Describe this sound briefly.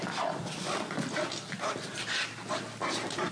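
Irish Wolfhound and Aussiedoodle puppy play-wrestling: dogs panting hard, with irregular scuffles and short bursts of noise throughout.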